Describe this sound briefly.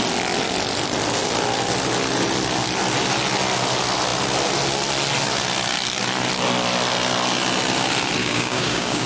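Several alcohol-burning dirt-track racing karts running laps together, their small engines buzzing in overlapping notes that rise and fall in pitch as the karts throttle through the turns and pass by.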